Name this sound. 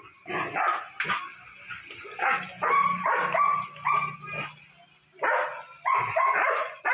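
dog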